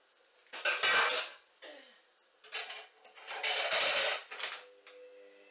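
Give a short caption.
Hoover A59 washing machine in its main wash: a run of loud, irregular clattering knocks.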